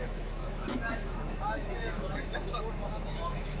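Steady low mechanical hum with faint background voices, and one sharp click about a second in.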